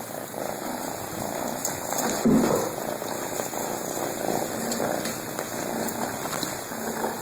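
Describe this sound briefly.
Kitten purring softly and steadily, close to the microphone.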